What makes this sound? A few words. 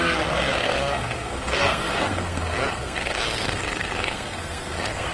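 engine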